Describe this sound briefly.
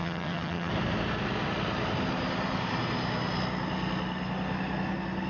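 Heavy truck diesel engines running at low revs as the trucks roll past at walking pace.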